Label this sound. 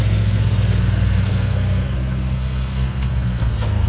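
bulldozer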